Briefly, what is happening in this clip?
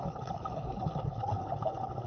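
Air venting from a copper standard diving helmet, heard underwater through the camera: a steady rushing bubble noise with a few faint clicks.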